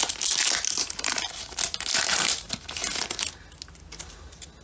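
Pokémon TCG booster pack's foil wrapper being torn open and crinkled by hand, with the loudest tears about half a second and two seconds in; the crackling stops about three and a half seconds in.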